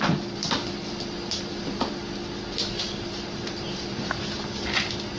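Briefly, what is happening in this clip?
Cats eating dry kibble from food bowls on a tile floor: crunching, with repeated clicks and clinks as the bowls are nudged on the floor, over a steady low hum.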